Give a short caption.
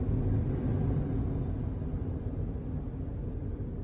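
An automatic car wash's air dryers blowing on the car, heard from inside the cabin.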